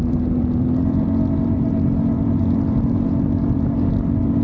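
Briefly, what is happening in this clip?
Can-Am Renegade ATV's V-twin engine running on the trail. Its pitch drops and climbs back several times as the engine speed falls and rises with the throttle.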